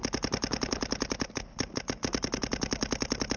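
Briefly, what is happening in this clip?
Paintball markers firing in rapid, evenly spaced streams of shots.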